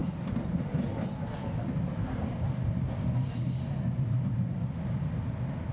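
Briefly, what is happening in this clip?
Seibu 2000 series electric train running, heard from the driver's cab: a steady low rumble of wheels on rail.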